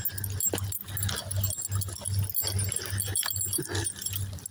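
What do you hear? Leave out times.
Footsteps crunching on dry beach sand while walking, with irregular clicks from handling the phone.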